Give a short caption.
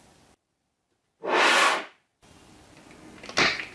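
Small magnetic balls clattering and snapping together as sheets of them are handled and shaped.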